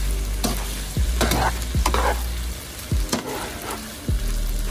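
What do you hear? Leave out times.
Garlic noodles sizzling in a hot pan while being stirred and tossed, with a utensil making irregular knocks and scrapes against the pan.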